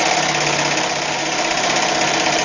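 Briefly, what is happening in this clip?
Singer 316G sewing machine running continuously at speed, motor and needle mechanism going steadily as it sews decorative stitches. The level dips slightly a few times.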